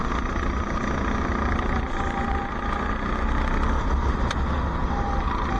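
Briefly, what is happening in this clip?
Go-kart engine heard from onboard the kart, its pitch climbing along the straights and dropping back into the corners several times, over a steady low rumble.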